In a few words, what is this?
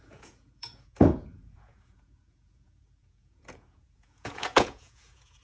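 paint palette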